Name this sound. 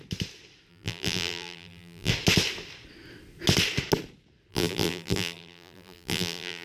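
gunfire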